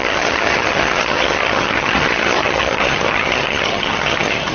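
Audience applauding: many people clapping, easing off slightly toward the end.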